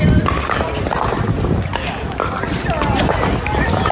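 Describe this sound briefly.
Pickleball play: sharp pops of paddles striking the hollow plastic ball, and the ball bouncing on the hard court, coming at irregular intervals, with voices chattering in the background.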